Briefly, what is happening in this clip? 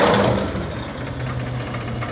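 Tractor-mounted reaper cutting standing wheat: its reciprocating cutter-bar knife and drive run together with the tractor engine in a steady, loud mechanical chatter.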